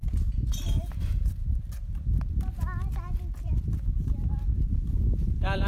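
Wind buffeting the phone's microphone, a steady low rumble, with footsteps on brick paving and faint voices; a child's voice rings out near the end.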